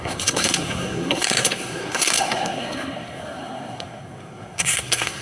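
Ratcheting wrench clicking as it runs a bolt in, with a few sharper metal clicks and knocks scattered through it.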